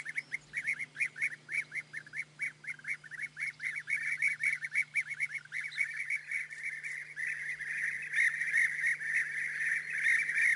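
European bee-eaters calling: short rolling calls repeated several times a second, thickening into a denser chorus about two-thirds of the way through and fading out near the end.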